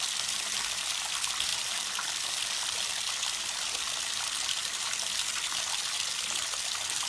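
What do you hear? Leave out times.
Bathtub faucet running steadily, water gushing into the tub in an unbroken, hissy splash.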